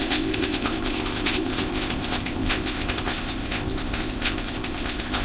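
Fried rice sizzling faintly in a wok over a gas flame, with scattered light crackles over a steady low hum.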